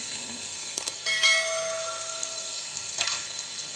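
Onion and tomato masala sizzling in oil in a metal pot as ground spices are tipped in. About a second in, something knocks against the pot and rings with a clear tone for over a second.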